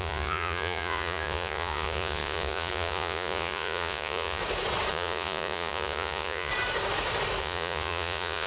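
Big Thunder Mountain Railroad mine-train roller coaster running along its track, a steady loud rattling rumble of the cars on the rails heard from aboard, with a few short high squeals.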